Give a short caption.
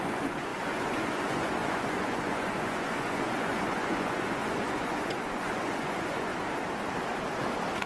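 The fast, turbulent Chilcotin River rushing steadily through its rapids, with a couple of brief dips in level.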